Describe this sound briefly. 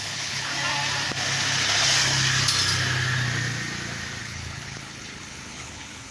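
A motor vehicle passing by.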